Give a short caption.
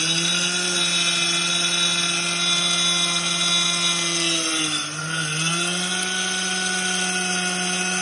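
Miller 2500 electric grain mill running and grinding rye into wholemeal flour: a steady motor whine over a hiss.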